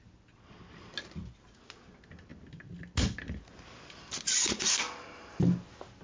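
Vacuum solder removal tool clearing solder from a joint on a circuit board: one sharp snap a little over two and a half seconds in, then a short hiss and a few small clicks and a knock.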